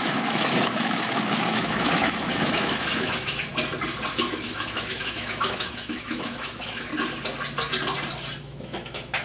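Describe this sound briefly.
Water being poured into the plastic tub of a small washing machine, splashing steadily in several long pours with short breaks.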